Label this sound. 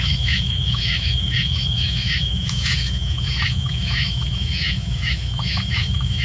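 insects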